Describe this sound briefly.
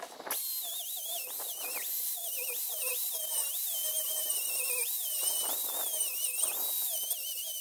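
Pneumatic right-angle grinder with a small sanding disc taking rust off the steel of an old hewing axe head: a high whine that dips in pitch and recovers again and again as the disc is pressed in and eased off, over a steady hiss.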